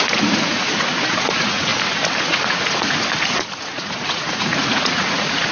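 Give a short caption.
Steady rain falling, with many scattered drips pattering on wet ground and puddles.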